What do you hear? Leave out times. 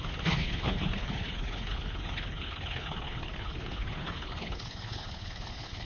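John Deere 5050E tractor's three-cylinder diesel engine running steadily.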